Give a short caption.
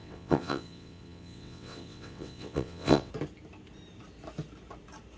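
Plastic toy cash register and play-food boxes being handled: scattered clicks and knocks as items are picked up, scanned and set down.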